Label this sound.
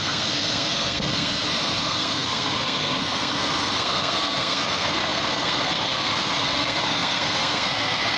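truck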